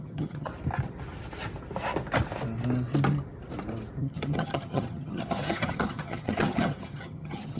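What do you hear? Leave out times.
Scattered light knocks and clicks of objects being handled, irregular and unhurried.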